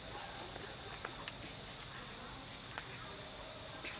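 Steady high-pitched drone of an insect chorus in the forest canopy, unbroken throughout. Two sharp clicks stand out, about a second in and again about three seconds in.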